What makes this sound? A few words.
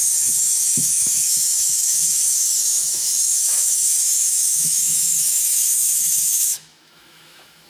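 vocal hiss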